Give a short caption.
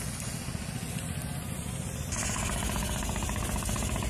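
Remote-control speed boats' small electric motors and propellers buzzing on the water.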